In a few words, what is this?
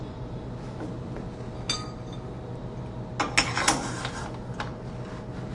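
coating machine clamps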